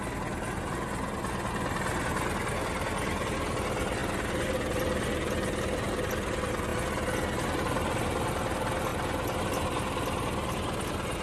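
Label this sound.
ATV engine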